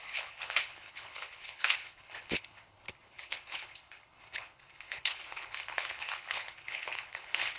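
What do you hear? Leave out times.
Paper bouquet wrapping crinkling and rustling in irregular bursts as hands gather and fold it around the flower stems.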